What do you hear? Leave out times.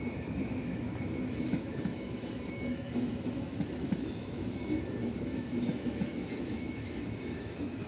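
Dutch electric passenger trains moving through the station.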